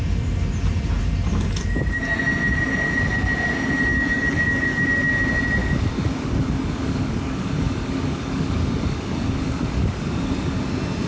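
A Northern Class 331 electric multiple unit standing at a platform, humming steadily. A single steady high tone sounds from about two seconds in to about five and a half seconds in.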